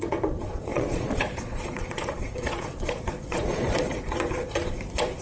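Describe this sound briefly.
Small metal clicks and clinks as a hex-bit driver turns the steel set screws of a gas port seal clamped on an AR-15 barrel.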